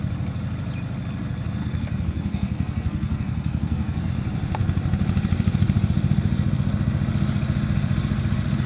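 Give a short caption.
A small engine running steadily at a low, even pulse, with no change in speed.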